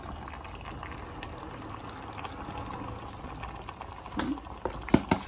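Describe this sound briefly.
Wet tomato slices scraped from a plastic bowl into a steel pot of simmering chicken masala on a gas hob, over a steady low hiss from the pot.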